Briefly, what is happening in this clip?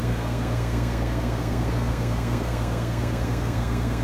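Generic hugger ceiling fan running, a steady low hum under a soft rush of air.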